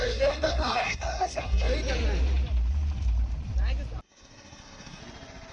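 Several men's voices calling out loudly over a heavy low rumble. About four seconds in, the sound cuts off abruptly to a much quieter steady hum.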